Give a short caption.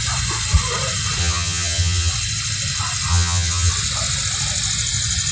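Steady high-pitched hiss of open-field ambience.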